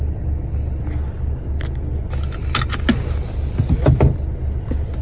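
Steady low, pulsing hum of the Camaro's 2.0-litre turbocharged four-cylinder idling, heard inside the cabin. From about two and a half seconds in there are a few sharp clicks and rattles, the loudest a quick cluster of knocks just past four seconds.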